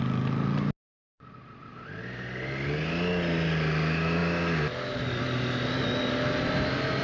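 Motorcycle engine heard from on the bike, accelerating: after a brief dropout to silence about a second in, the engine note rises over a second or so, then holds steady.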